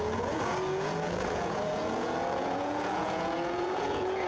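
Two cars accelerating hard down a drag strip, their engine note climbing steadily, with a gear change about four seconds in.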